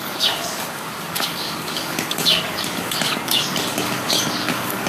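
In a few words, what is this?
wheel spokes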